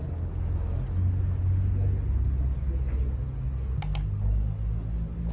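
Outdoor street ambience: a steady low rumble with faint high bird chirps over the first three seconds, and two sharp clicks close together about four seconds in.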